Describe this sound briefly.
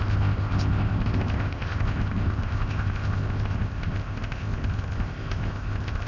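Mountain bike riding over rough, stony ground: steady tyre noise with many small rattles and clicks, and wind rumbling on the action-camera microphone.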